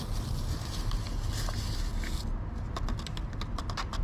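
Ready-made coffee powder poured from a plastic stick sachet into a foam cup, with light ticks and crinkles from the packet, denser near the end. A steady low hum runs underneath.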